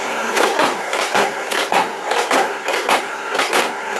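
A bone-stock Nerf Elite Rayven flywheel blaster firing: its motors whine, rising in pitch as they spin up, under a quick string of about a dozen sharp dart shots.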